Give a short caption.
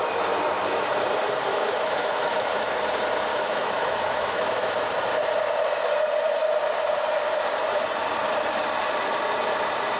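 Metal-cutting saw running and cutting through rectangular steel tube.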